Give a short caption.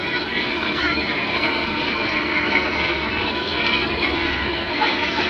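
Airliner cabin noise on the approach to landing: the steady drone of the jet engines and the airflow heard from a window seat.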